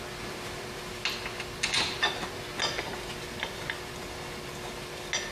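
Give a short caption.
Scattered light metallic clicks and clinks of hand tools and brake parts being handled, over a faint steady hum.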